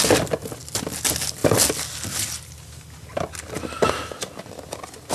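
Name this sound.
plastic wrap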